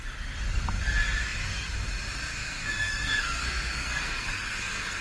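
Sport motorcycle riding slowly, its engine and road noise a low, steady rumble, with a few faint, short, high squeals over it.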